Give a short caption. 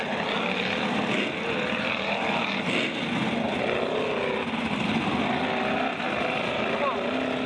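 A 1985 Chevy pickup's 350 V8 engine revving hard under racing throttle, its pitch climbing and falling again and again as the driver gets on and off the throttle.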